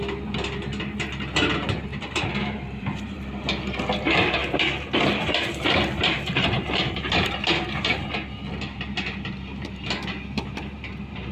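Hyundai long-boom excavator's diesel engine running steadily while the bucket digs, with a cluster of rattling and scraping knocks from the bucket and soil about three and a half to seven and a half seconds in.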